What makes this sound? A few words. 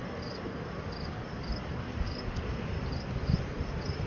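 traffic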